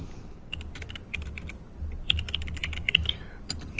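Typing on a computer keyboard: runs of quick key clicks separated by short pauses.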